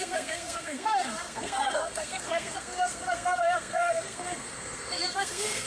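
People talking and calling out, quieter than the nearby speech, with the voices fading out near the end.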